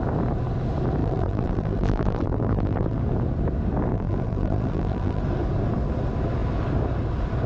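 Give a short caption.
Wind buffeting the camera microphone on a fast downhill ride, a steady heavy rumble, with a few faint clicks along the way.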